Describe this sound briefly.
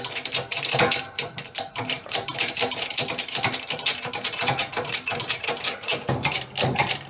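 Shop press pushing the spindle shaft out of a mini lathe headstock casting.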